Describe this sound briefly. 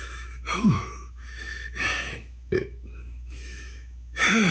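A man breathing hard through a set of push-ups.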